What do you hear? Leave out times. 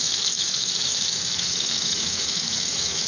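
Beef-mince chapli kababs shallow-frying in hot oil in a frying pan: a steady sizzle.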